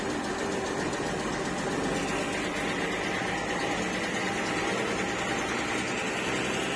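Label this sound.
bus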